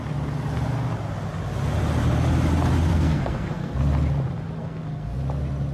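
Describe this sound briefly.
Jeep Grand Cherokee WJ running along a dirt road.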